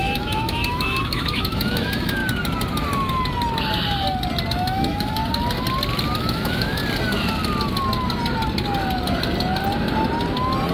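Emergency-vehicle siren wailing in a slow, even rise and fall, each climb and each drop taking about two and a half seconds, over steady low road noise.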